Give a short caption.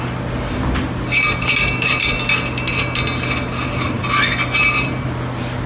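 Steel cleaning rod clinking and scraping against a Mossberg 590A1 shotgun barrel as a bore mop is run through the bore. A few light clinks.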